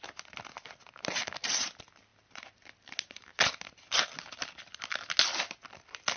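A paper sticker sachet being torn open by hand: a series of separate tearing and crinkling rips, the longest about a second in and another around four and a half seconds in.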